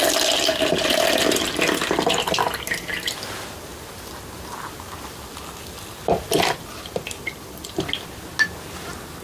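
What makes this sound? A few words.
dripping water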